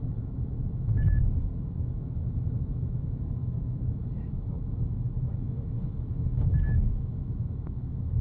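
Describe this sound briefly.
Car cabin road noise: a steady low rumble from the engine and tyres as the car drives along.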